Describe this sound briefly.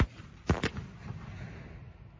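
Consumer fireworks cake firing a volley: about two dozen sharp bangs of shots launching and stars bursting, at uneven intervals and sometimes in quick pairs, over a steady rushing noise between them.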